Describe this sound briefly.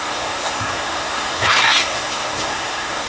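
Intermittent light clicks, taps and rattles of small handle hardware and tools being handled and fitted on a countertop, in a few short clusters with quiet in between.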